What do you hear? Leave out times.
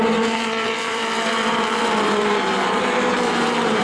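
A pack of mini stock race cars running at racing speed, several engines heard at once. Their pitch rises and falls in slow swells as the cars accelerate and lift around the oval.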